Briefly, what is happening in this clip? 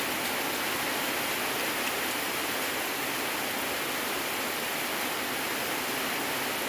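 Heavy rain pouring steadily.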